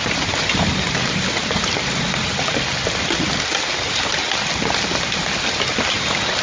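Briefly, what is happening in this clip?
Steady rain.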